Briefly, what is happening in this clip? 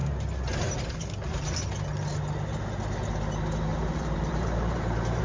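Caterpillar 3406B straight-six diesel of a semi truck running under way, heard from inside the cab.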